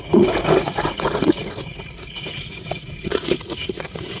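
Thin plastic bags crinkling and rustling as they are handled and filled, in irregular crackles with the loudest near the start.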